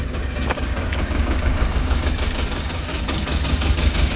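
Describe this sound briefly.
Vladimirets T-25 tractor's air-cooled two-cylinder diesel engine running while the tractor drives, heard from the driver's seat with a heavy low clatter.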